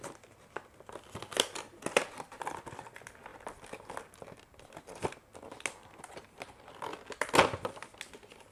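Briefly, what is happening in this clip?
Action camera packaging being opened and handled: a cardboard box sliding and its flaps opening, and a clear plastic accessory bag crinkling, in irregular rustles and sharp crackles.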